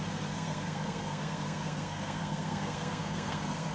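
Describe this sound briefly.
A steady low machine hum, even throughout, with no other events.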